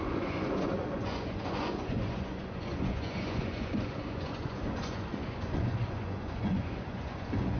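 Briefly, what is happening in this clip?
Freight train of tank cars and open gondolas rolling past at speed: a steady noise of steel wheels on rail, with scattered clicks and knocks as the wheels pass over the rail joints.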